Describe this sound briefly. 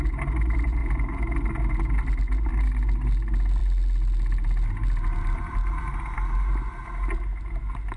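Steady low rumble of wind and rolling noise on a bike-mounted action camera while cycling.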